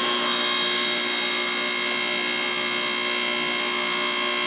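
Electric hydraulic pump unit of a homemade hydraulic forging press running steadily on its first start-up with fresh oil: an even whine of several steady high tones over a lower hum.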